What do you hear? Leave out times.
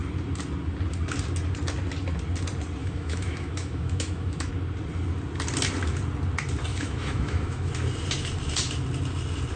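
Polystyrene foam packing being handled and broken apart.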